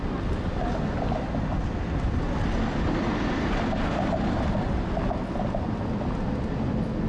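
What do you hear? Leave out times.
Wind buffeting the microphone of a camera on a moving electric scooter's handlebars, a steady low rush, with city street traffic underneath.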